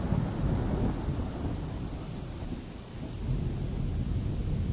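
Thunderstorm: a heavy rumble of thunder over a hiss of rain, swelling twice and starting to fade near the end.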